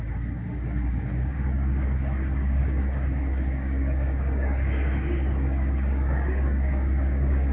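Tour boat's motor running with a steady low hum, growing louder about a second in as the boat gets under way.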